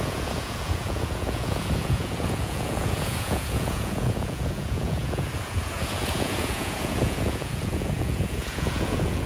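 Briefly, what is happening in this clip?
Ocean surf breaking and washing up the beach, with the hiss of the wash swelling a few times, over a steady low rumble of wind on the microphone.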